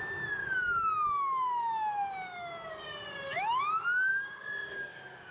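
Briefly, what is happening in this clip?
Fire apparatus sirens wailing in slow rising-and-falling cycles as the fire truck and squad approach and pass.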